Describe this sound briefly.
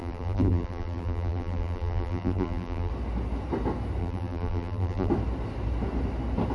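JR E231-series electric train running along the track, heard from inside the driver's cab: a steady low rumble with irregular clacks from the wheels on the rails.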